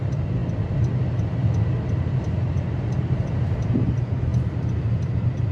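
Steady road and engine rumble of a car heard from inside the cabin while driving, with a faint tick about twice a second.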